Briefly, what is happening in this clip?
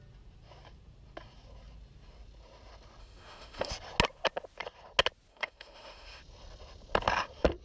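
A few sharp clicks and knocks of hand tools and metal spindle parts being handled on a mower deck.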